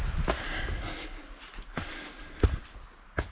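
Footsteps of a hiker walking up a rocky dirt trail: a few separate steps, one louder than the rest about three-quarters of the way through.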